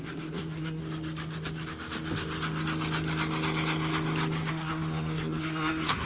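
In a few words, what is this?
plastic bag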